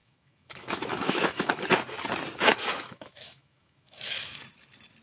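Granules of NPK fertilizer rattling and crunching in a stainless steel bowl on a scale as they are poured and shifted: a long crackly rattle of about three seconds, then a shorter one about a second later.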